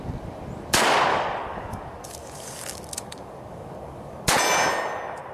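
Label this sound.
revolver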